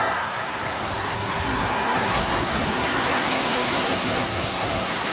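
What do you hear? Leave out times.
Steady, loud rushing noise with no distinct events, the outdoor roar heard at the seashore.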